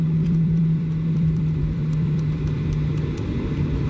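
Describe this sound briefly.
Boeing 737-800's CFM56-7B jet engines at taxi power, heard inside the cabin over the wing: a steady hum over a dense low rumble.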